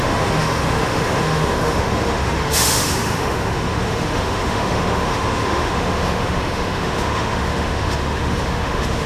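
City bus engine running with a steady low rumble and faint whine, with a short hiss of its air brakes about two and a half seconds in.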